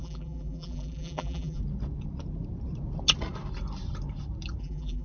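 Close-up chewing and mouth sounds of a person eating a chicken pot pie with a flaky crust, with faint small ticks and one sharp click a little past two and a half seconds in. A low steady hum runs underneath.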